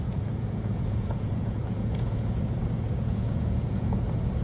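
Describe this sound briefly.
Vehicle driving along a dirt road, heard from inside the cabin: a steady low rumble of engine and tyres.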